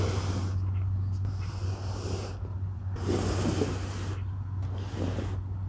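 A small child straining to tug a heavy tent carry bag: four short bursts of huffing breath over a steady low hum.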